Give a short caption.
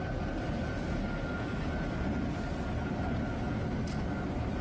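Victorian T-class diesel locomotives running as they haul a train past, a steady engine din mixed with wheels on the rails.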